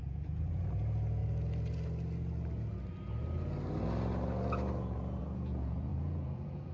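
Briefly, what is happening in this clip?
Exhaust of a 2020 Chevy Silverado's 6.2-litre V8 with the muffler deleted and the resonators left in, as the truck drives away from a stop.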